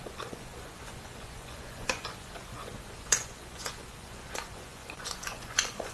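A person chewing food with wet mouth clicks and smacks scattered throughout, the sharpest about three seconds in and a quick run of them between five and six seconds.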